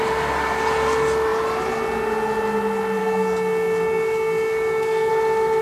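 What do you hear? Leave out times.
Public civil-defence warning sirens sounding in a routine alarm test: a long, loud, steady wail.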